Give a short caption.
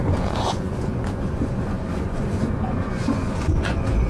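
Inside a JR East E235 series motor car: a steady rumble with a few clicks and knocks.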